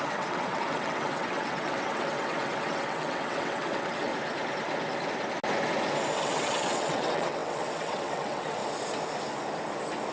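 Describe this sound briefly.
GWR 42xx 2-8-0 tank steam locomotive hissing steadily as it stands.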